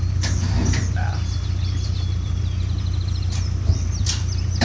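Wild birds chirping and trilling, with a few sharp knocks; the loudest knock comes near the end.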